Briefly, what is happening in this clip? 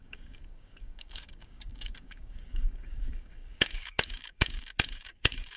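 Shotgun fired rapidly during a practical shooting stage: strings of several shots in quick succession, separated by short pauses between strings.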